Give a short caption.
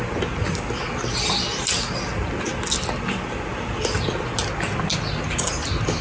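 Close-miked chewing and mouth sounds of a person eating rice and chicken adobo by hand, with irregular short smacks and clicks throughout.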